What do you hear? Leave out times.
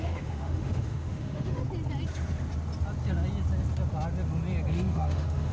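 Jeep engine running steadily under load on a rough gravel mountain track, heard from inside the cab.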